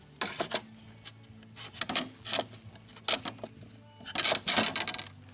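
Metal spatula scraping and clacking on a thin aluminium sheet as thick two-part sealant is mixed on it, in about six irregular bursts of scraping, the longest about two-thirds through.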